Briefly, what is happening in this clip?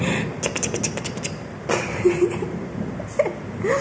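A kitten at play: quick runs of light clicks and scratches from its claws on a tiled floor, with a few brief soft voice sounds.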